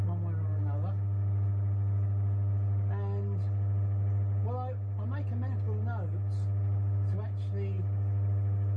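Milling machine running with its spindle turning a hole centre finder, a loud, steady low hum.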